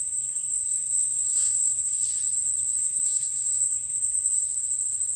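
A steady, high-pitched insect chorus: a continuous shrill trill that holds one pitch without a break.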